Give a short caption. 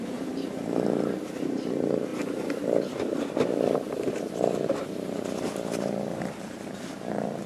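Kitten purring close up.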